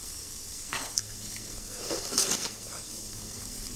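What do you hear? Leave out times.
Metal spoon clinking and scraping against cooked beef marrow bones and a plate, a string of scattered sharp clicks over a steady high hiss.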